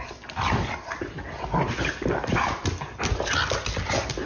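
A small dog and a chocolate Labrador retriever play-fighting: dog vocal sounds mixed with irregular scuffling and knocks of bodies and paws on a rug.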